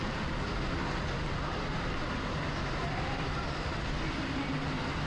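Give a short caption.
Steady ambient background noise of a busy indoor public space, heavy at the low end, with faint distant voices now and then.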